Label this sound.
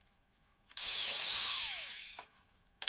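electric drill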